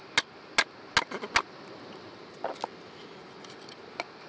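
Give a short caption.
Knife splitting thin kindling sticks.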